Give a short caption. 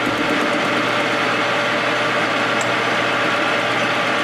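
Metal lathe running steadily, its cutting tool hand-fed into an old spur gear turning on a mandrel.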